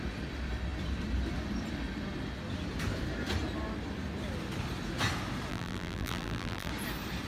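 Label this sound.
freight train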